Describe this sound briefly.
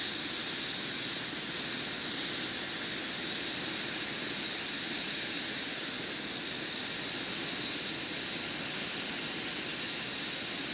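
Medical helicopter's turbine engines running steadily on the ground: a constant high whine over a steady rushing noise.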